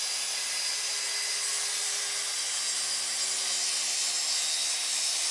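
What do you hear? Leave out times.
Track saw tilted to 45 degrees making a bevel cut along the edge of an oak-edged plywood panel, the blade running steadily under load through the cut.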